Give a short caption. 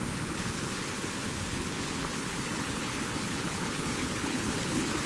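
Trahlyta Falls, a waterfall cascading over rocks: a steady rushing of water that grows gradually louder as it is approached.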